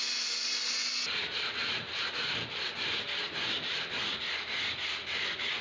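Sandpaper rubbed by hand back and forth over a fibreglass car body panel, a scraping rub at about two strokes a second. It starts after about a second of steady hiss.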